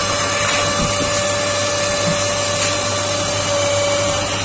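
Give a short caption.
An electric workshop machine running, with a steady high whine over a constant hum.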